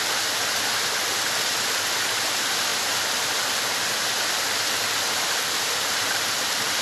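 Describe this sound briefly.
Small waterfall splashing down over rocks: a steady, unbroken rush of falling water with a strong hissing top.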